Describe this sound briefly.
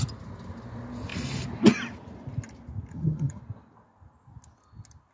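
Metal tools and parts clinking and rattling as hands work in a car's engine bay.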